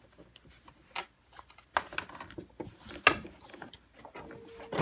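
Fabric and binding being handled at the sewing table: rubbing with scattered small clicks and taps, and a sharper knock about three seconds in. Near the end a BERNINA 770 sewing machine starts stitching with a steady run.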